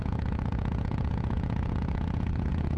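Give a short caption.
A 2019 Harley-Davidson Breakout's V-twin, with an S&S 475 cam and Vance & Hines exhaust with quiet baffles, running under way with a loud, steady, deep exhaust note.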